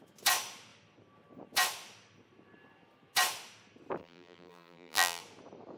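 Five shots from a PTR-91 semi-automatic .308 (7.62x51) battle rifle fired one at a time, about one and a half to two seconds apart. Each is a sharp crack followed by a short echo dying away.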